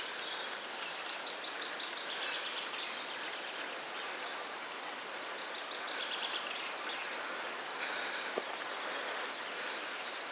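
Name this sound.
chirping animal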